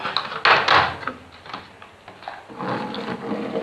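Plastic makeup palettes being handled and set down on a tabletop: two sharp clacks about a second in, a few lighter clicks, then a stretch of sliding and rustling near the end.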